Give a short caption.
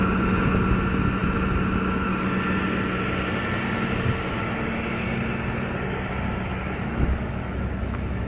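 Flatbed tow truck's engine running steadily at idle with a constant hum while the car is unloaded off the bed.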